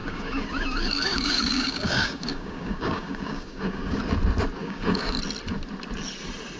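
Conventional fishing reel being cranked to winch in a hooked yellowtail against the line's pull, its gears and spool giving scrapes and irregular clicks.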